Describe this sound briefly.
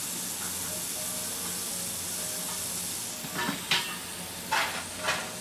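Kobe beef steak sizzling in its fat on a hot teppanyaki griddle, a steady hiss over a low hum.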